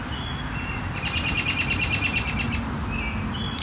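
Small songbird chirping: a few short high chirps, and a rapid trill lasting about a second that begins about a second in, over a faint low background rumble.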